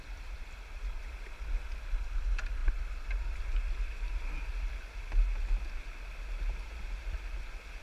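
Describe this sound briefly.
Rushing water of a shallow rocky river riffle around a kayak, with paddle strokes splashing and a steady low rumble underneath.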